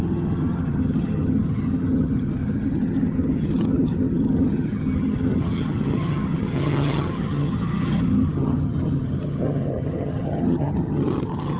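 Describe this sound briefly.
Can-Am ATV engine revving hard and continuously, its pitch rising and falling over and over.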